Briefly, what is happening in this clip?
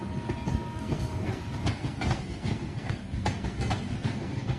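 Indian Railways passenger train coaches rolling past close by: a steady rumble of the bogies with a continuous clickety-clack of wheels over rail joints.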